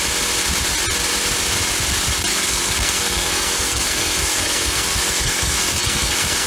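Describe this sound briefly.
Abrasive blasting gun in a sandblasting cabinet, hissing steadily as slag abrasive is blasted at a rusty metal stove part.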